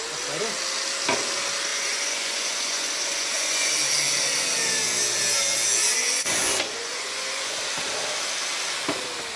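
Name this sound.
angle grinder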